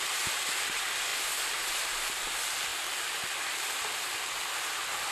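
Spicy chicken dakgalbi with cabbage sizzling on a hot griddle over a strong fire while it is stirred with a wooden spatula: a loud, steady frying hiss with a few light clicks.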